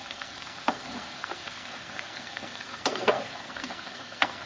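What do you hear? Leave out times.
Samosas deep-frying in a steel kadhai of oil on a low flame: a steady gentle sizzle.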